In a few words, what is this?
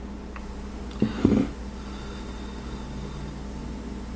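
ceramic burner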